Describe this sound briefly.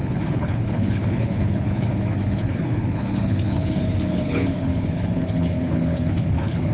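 Bus engine and tyre noise heard from inside the passenger cabin while driving, a steady rumble with an engine hum that rises and falls slightly in pitch.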